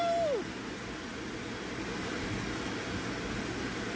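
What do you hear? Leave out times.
Electric blower fan keeping an inflatable bounce house inflated, running with a steady rushing hum.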